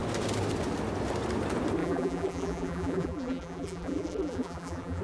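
Rooftop pigeons cooing, several low, overlapping coos in turn; the cooing drops to a softer level about three seconds in.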